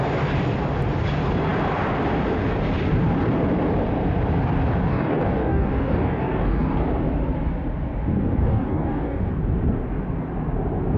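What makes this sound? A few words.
jet engine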